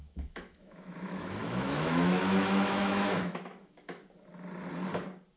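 Greenworks 40V battery lawn mower's electric motor and blade spinning up with a rising whine and rush of air as the bail handle is pulled back. It runs for about two and a half seconds, then cuts off and winds down. A few clicks from the handle and tools come before and after.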